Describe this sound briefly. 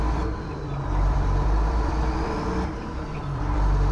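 Detroit Diesel engine of a Freightliner semi-truck, heard inside the cab, pulling away through repeated gear changes on a 13-speed manual transmission.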